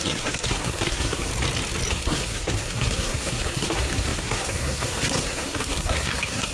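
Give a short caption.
Mountain bike riding down a rough dirt-and-stone singletrack: tyres rolling and crunching over the ground while the bike rattles and clatters over bumps in many irregular knocks, with a steady rumble of wind on the camera microphone.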